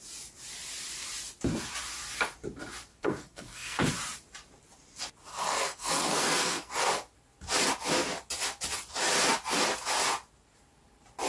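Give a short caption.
Quick repeated scraping strokes of a hand tool against wood, in runs of several strokes separated by short pauses.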